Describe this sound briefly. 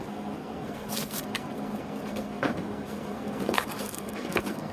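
MIG welder arc crackling and sizzling in several separate runs as the sleeved steel halves of the tube drop axle are butt-welded together. Between the first short run and the later ones comes a long stretch of irregular scraping and knocks from hand work on the axle joint.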